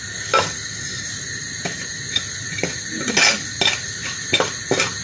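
Irregular light taps and clinks of a clay plate and a wooden spoon knocking against an earthenware cooking pot as ground spices are tipped in.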